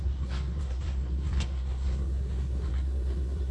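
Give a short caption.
Kobelco amphibious excavator's diesel engine running steadily, heard from the cab, as the hydraulic arm lifts and swings the bucket, with a few light clicks and knocks scattered through.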